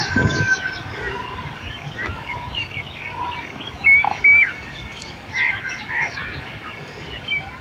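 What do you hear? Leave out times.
Demoiselle cranes calling now and then in short calls.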